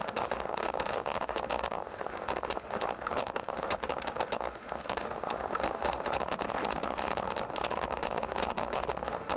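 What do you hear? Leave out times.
Continuous dense rattling and rumbling from a ride over cobblestone paving.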